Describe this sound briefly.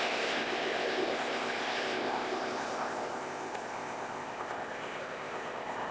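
PKP Cargo ET22 six-axle electric locomotive passing on the near track, towing a dead ST48 diesel locomotive whose engine is not running.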